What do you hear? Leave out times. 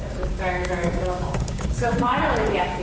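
A woman's footsteps as she walks across the front of the room, a few sharp clicks, under her own indistinct speech.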